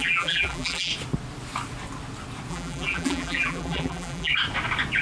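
Pembroke Welsh corgi whimpering in short, high squeaks, in a cluster near the start and again near the end.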